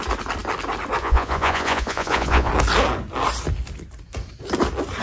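Dense scratching and scrabbling of cats' paws and claws on tatami matting as they pounce at a wand toy, many rough strokes close together, stopping suddenly near the end.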